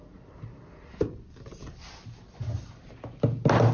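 Cardboard lid of a Mac mini box being lifted off its base and set down on a wooden table: a light click about a second in, soft rubbing of card on card, then a louder scrape and thunk near the end as the lid comes down.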